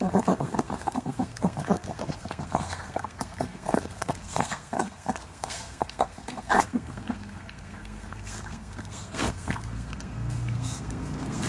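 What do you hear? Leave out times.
A dog licking a person's face right at the microphone.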